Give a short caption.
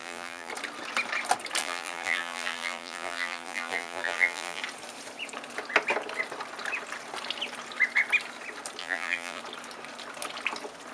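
A brood of ducklings peeping constantly in short high chirps while they feed on greens, with frequent sharp clicks and taps from their bills.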